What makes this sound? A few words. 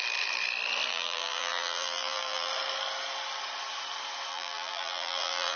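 electric drill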